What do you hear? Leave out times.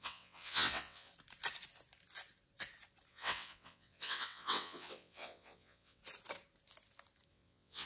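Slime being squished, stretched and pulled apart by hand, giving irregular sticky crackling and tearing sounds.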